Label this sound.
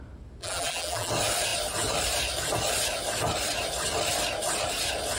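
dip pen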